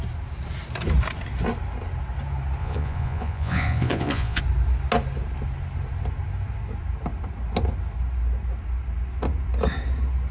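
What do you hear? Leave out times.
Scattered clicks, knocks and small rattles of hard plastic and metal parts being handled as an old fuel pump assembly is worked out of its tank opening, over a steady low hum.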